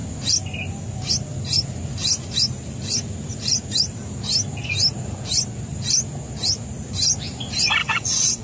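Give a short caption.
Songbird nestlings begging from the nest.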